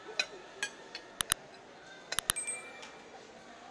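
Metal forks clinking and scraping against ceramic plates: a series of about eight sharp clinks, three coming quickly together a little past the middle, the last ringing briefly.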